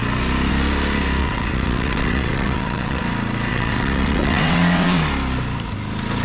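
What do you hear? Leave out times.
ATV engine running as it is ridden.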